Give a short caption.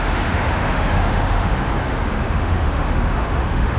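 Steady city road traffic: cars and heavier vehicles passing with a continuous engine and tyre rumble.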